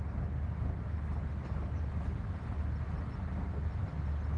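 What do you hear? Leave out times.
Yanmar HS2000 sugarcane harvester running steadily: a continuous low diesel drone with dense mechanical noise over it, unchanging throughout.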